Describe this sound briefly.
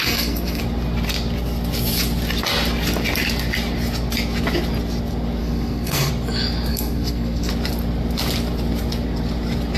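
Tarot cards being handled and set down on a table: a few scattered soft clicks and taps.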